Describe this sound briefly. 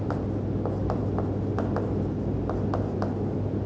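Chalk writing on a chalkboard: a run of short taps and scratches as letters are chalked, over a steady low hum.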